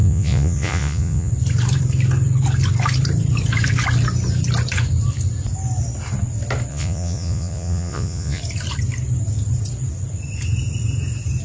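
Water sloshing, splashing and dripping in an earthenware pot as raw chicken pieces are washed by hand and lifted out, with scattered small knocks, over a low steady rumble.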